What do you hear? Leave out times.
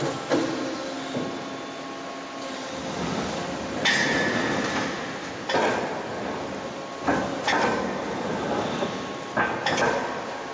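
Ficep CNC steel-processing machine running with a steady hum, broken by a series of sharp metal knocks and clanks as its marking and clamping units strike and grip the steel.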